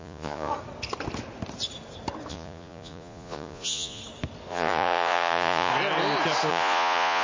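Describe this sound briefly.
A tennis ball bounced several times on a hard court before a serve, with a few sharp knocks.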